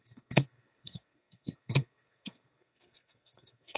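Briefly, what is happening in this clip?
Baseball trading cards being handled: scattered soft clicks and taps of card stock as cards are flipped and set down.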